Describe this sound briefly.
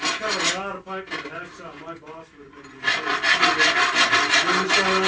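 Hand tool rasping back and forth on steel.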